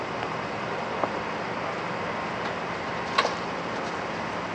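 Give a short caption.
Four sharp knocks over a steady background hum.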